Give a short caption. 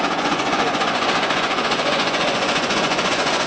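Nickel Plate Road 765, a Lima-built 2-8-4 Berkshire steam locomotive, working hard with a rapid, steady run of exhaust chuffs that grows slightly louder as it approaches.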